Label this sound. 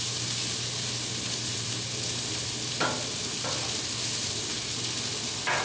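frying food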